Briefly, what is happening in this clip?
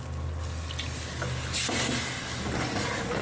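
Wooden spoon stirring a simmering red-wine sauce in a stainless steel sauté pan as roux is worked in.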